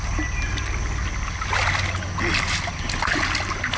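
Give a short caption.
Kayak paddles dipping and splashing in calm water as two people paddle.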